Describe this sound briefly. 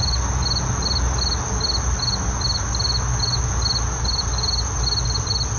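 Insects singing in a steady chorus: a high-pitched drone with a regular pulsing chirp beneath it, over a faint low rumble.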